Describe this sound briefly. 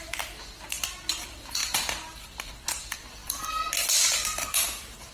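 Scissors snipping through the cooked shell of a Boston lobster, with the shell cracking and crunching as it is cut and pulled apart: a long run of irregular sharp snips and cracks.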